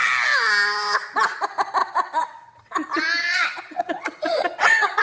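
Young child laughing hard: a long shriek of laughter falling in pitch at the start, then quick bursts of giggling, a high squeal about three seconds in, and more rapid giggles.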